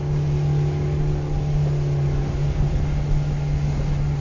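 Small boat's outboard motor running steadily at cruising speed, a constant low drone with water rushing past the hull.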